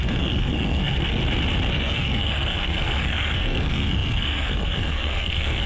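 O&K RH120-C hydraulic face shovel's diesel power and hydraulics running loud and steady as the bucket digs into the spoil and lifts a full load.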